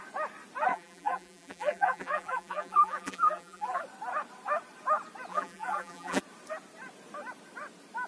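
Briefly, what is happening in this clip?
Hunting hounds baying on a hare's trail.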